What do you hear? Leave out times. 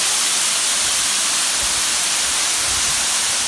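Steady rushing hiss of a tall waterfall's falling water.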